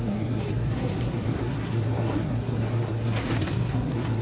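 Plastic wrap crinkling as it is pulled off the roll and stretched tight, a few brief crackles with the loudest about three and a half seconds in, over a steady low hum.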